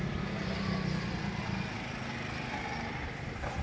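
A motor vehicle's engine running close by on the street, a steady low hum that eases off after about two and a half seconds.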